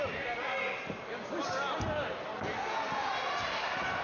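Several voices shouting over one another at a cage fight while two fighters clinch against the cage, with a sharp thump about two and a half seconds in.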